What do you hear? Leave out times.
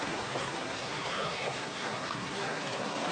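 Shallow seawater lapping and flowing steadily around the timbers of a wrecked wooden boat, with short high-pitched calls heard faintly over it now and then.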